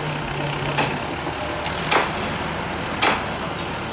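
JCB loader's diesel engine running steadily under load, with three sharp metallic clanks about a second apart.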